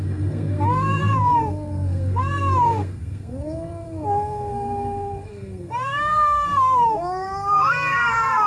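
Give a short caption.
Two domestic cats yowling back and forth in a standoff, a typical territorial threat display.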